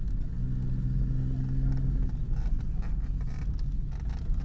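Heard from inside the cabin, a Ford Explorer drives a rough, wet dirt track: a heavy low rumble of engine and tyres throughout, with a steady engine note in the first couple of seconds and short knocks and rattles over bumps in the second half.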